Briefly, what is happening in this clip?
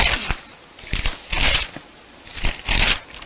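Thin Bible pages being leafed through by hand: several short paper rustles with brief pauses between them.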